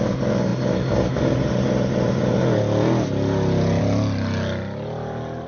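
Mercedes-AMG GT C Roadster's twin-turbo V8 exhaust as the car pulls away and drives past. The engine note shifts and wavers in pitch about halfway through, then fades as the car moves off.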